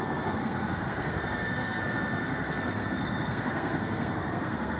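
Boeing Chinook tandem-rotor helicopter running on the ground: a loud, steady rush of turbine and rotor noise with a high turbine whine. Near the end it cuts off abruptly and a short chime begins.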